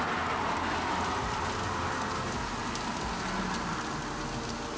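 Crusted fish fillets sizzling in hot oil on a foil-lined baking tray: a steady hiss with faint crackling pops, easing slightly after the first second, over a steady low hum.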